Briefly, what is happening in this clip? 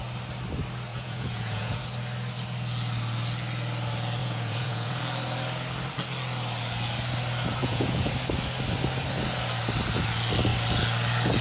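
Ford four-wheel-drive tractor's diesel engine labouring hard under load as it pulls a loaded dump trailer up a gravel hill.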